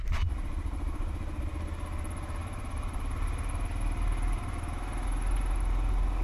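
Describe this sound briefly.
Dual-sport motorcycle running along a dirt trail, with a steady engine rumble. Sharp knocks and clatters come several times along the way.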